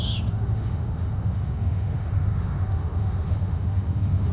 sound-aggressive bird calls at beach
Beach in Florida
beach, birds, aggressive, waves, field-recording